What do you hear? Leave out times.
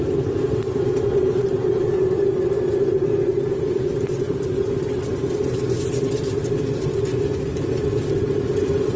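Cubes of rice-flour cake (bột chiên) and egg frying in a wide wok of bubbling oil: a steady sizzle over a constant low rumble, with a metal spatula tapping the pan a few times.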